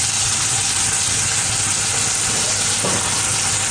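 Freshly sliced onions sizzling steadily in hot oil in a stainless steel pot, the first stage of frying them toward dark brown.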